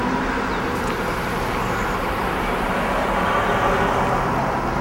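Outdoor street ambience: a steady low hum of distant traffic that swells slightly around the middle.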